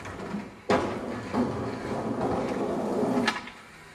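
Skateboard wheels rolling across a flat roof, with a sharp knock about a second in, then the snap of the tail popping an ollie off the edge near the end, followed by a short hush while the board is in the air.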